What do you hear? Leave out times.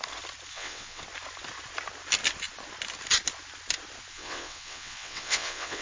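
A bicycle rattling and clicking over a rough dirt road, with sharp, irregular knocks from the bike and its camera mount over a steady low rumble.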